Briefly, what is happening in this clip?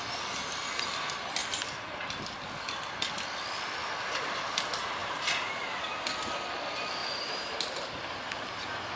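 Steady outdoor background noise, a hiss with scattered short sharp ticks and clicks and a few faint thin whistling tones.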